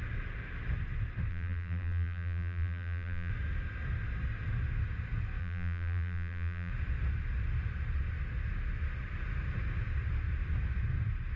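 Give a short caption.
Motorcycle riding at road speed: a steady, loud low rumble of engine, road and wind noise, even throughout.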